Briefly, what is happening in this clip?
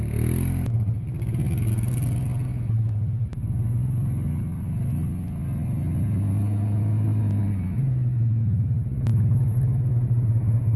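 ATV (quad) engine revving up and down repeatedly as the quad spins and drifts through snow.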